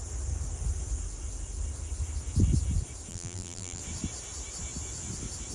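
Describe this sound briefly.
Wind buffeting the microphone in irregular gusts.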